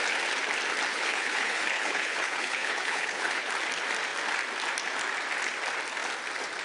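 Audience applauding, a dense steady clapping that eases off a little near the end.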